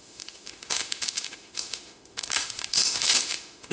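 Wrapper of a trading-card pack being opened by hand: a few light crackles, then louder crinkling and tearing about two and a half seconds in.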